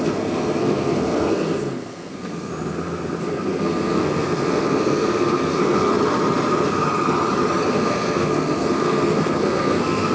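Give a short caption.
Propane weed-burner torch burning with a steady rushing flame sound.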